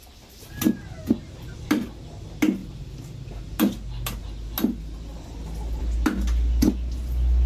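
Heavy kitchen knife chopping through pork hock on a chopping board: about eight hard, irregularly spaced strikes. A low rumble rises in the second half.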